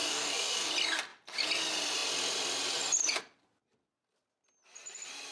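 Cordless drill boring into wood, the motor running in two loud spells with a short break between. After a second of silence it runs again, quieter, as it drills through a guide jig into the end of a cherry dowel.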